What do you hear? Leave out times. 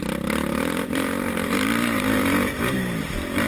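Kawasaki KX450F's four-stroke single-cylinder engine under race throttle, revving up and falling back again and again.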